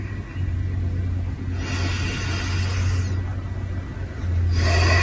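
Slow, deep breaths through the nose during relaxed recovery breathing: one breath about one and a half seconds in lasting about a second and a half, and another starting about four and a half seconds in. A steady low hum runs underneath.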